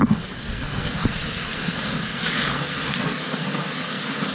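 Small waterfall running over rock into a pool, a steady rush of water, with a brief thud just after the start.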